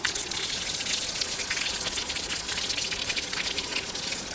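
Water from a garden hose flushed up through the cooling passages of a Mariner 4 hp two-stroke outboard, splashing and pouring out of the open cylinder-head water jacket and carrying out sand and grit.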